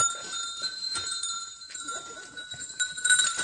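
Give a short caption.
Goats bleating now and then, with a steady high-pitched drone in the background.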